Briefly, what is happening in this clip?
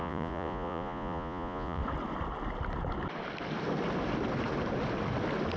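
Muddy floodwater rushing and churning in a steady wash of water noise.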